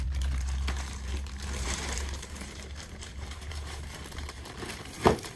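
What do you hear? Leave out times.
Packaging crinkling and rustling as pipes are unwrapped by hand.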